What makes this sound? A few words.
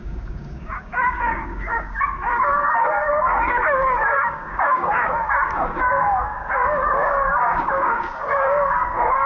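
hounds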